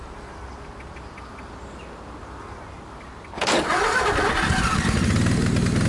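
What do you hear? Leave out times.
A few clicks.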